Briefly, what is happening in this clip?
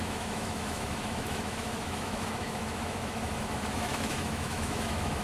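Interior sound of a Scania N94UB Omnicity single-deck bus under way: the diesel engine and ZF Ecomat automatic gearbox drone steadily under road and tyre noise.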